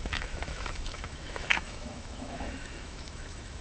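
A hoof pick scraping and picking packed mud and dirt out of the sole of a horse's unshod hind hoof: faint, irregular scratches and clicks.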